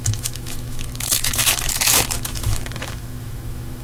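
Foil wrapper of a baseball card pack being torn open and crinkled: a rustling burst about a second in that lasts about a second, with light clicks of cards being handled around it.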